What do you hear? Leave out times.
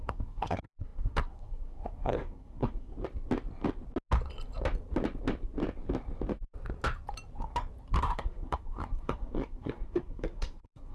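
Close-miked biting and chewing of dry chalk blocks: loud, sharp crunches and cracks in quick irregular succession, broken several times by sudden short silent gaps.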